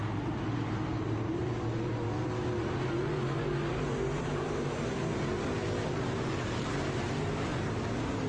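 Dirt track race cars running hard around the oval in a feature or heat. Their engines make a loud, continuous noise whose pitch wavers up and down as the cars lift and get back on the throttle.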